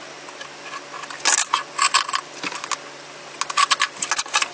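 Sewing scissors snipping through layered fabric to cut a square out of a bag panel's corner, in two runs of quick, sharp snips: the first about one and a half seconds in, the second near the end.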